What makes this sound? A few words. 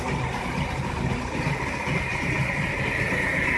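motorcycle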